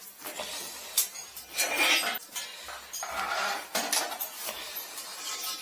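Irregular clinks, knocks and scrapes of a wire retrieval tool being worked against a porcelain toilet bowl while fishing for an object stuck at the end of the toilet's drain.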